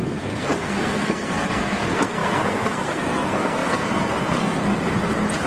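A train of vintage Czech M240 'Singrovka' railcars and trailers passing at close range: a steady rolling rumble, with the wheels clacking over rail joints about every second or so.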